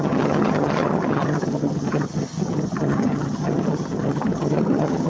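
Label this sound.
wind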